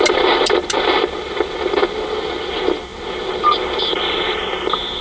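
Icom IC-7300 HF transceiver's speaker giving out band static while the receiver is tuned up across the shortwave band in AM mode towards 15 MHz. There are short clicks in the first second or so, and a steady high whistle comes in near the end.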